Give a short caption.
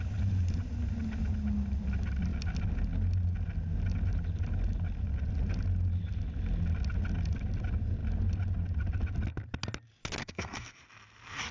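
Snowmobile engine running steadily at speed.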